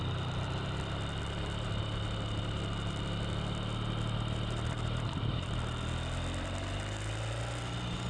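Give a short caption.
Motorcycle engine running under way, heard from a camera mounted on the bike.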